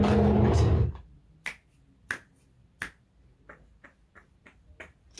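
A held note ends about half a second in. It is followed by a run of light, sharp finger snaps, about a dozen, irregularly spaced and coming faster toward the end.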